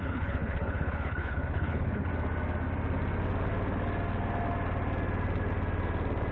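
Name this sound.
tractor engine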